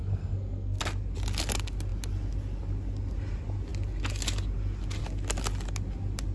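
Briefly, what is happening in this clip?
Plastic snack wrappers crinkling as they are handled, in several short bursts, over a steady low hum.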